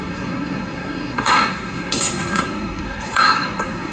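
Kitchen prep sounds: a few scattered knocks and clinks as a glass pie dish is set on the counter and a knife starts on red cabbage on a wooden cutting board, with one sharp knock, the loudest, a little before the end. A faint steady hum lies underneath.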